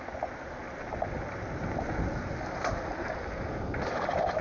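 Mountain bike rolling over paved ground with wind on the bike-mounted microphone, with scattered light ticks. Near the end the bike rattles and knocks as it drops down a short flight of concrete steps on its air-sprung suspension fork.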